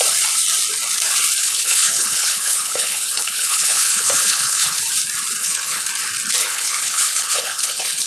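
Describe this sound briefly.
Wooden spatula stirring and scraping fried rice around a steel camping pot, with light clicks against the metal, over a steady hiss.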